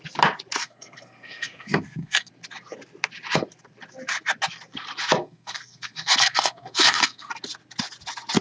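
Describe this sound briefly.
Hockey trading cards being handled and squared into a stack.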